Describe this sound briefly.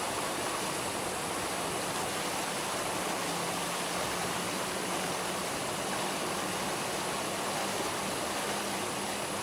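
Loud, steady rush of churning river rapids.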